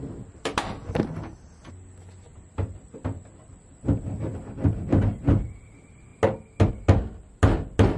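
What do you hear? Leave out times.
Hammer striking staples through hardware cloth into the plastic wall of an IBC tote, with a wood block held behind them from inside.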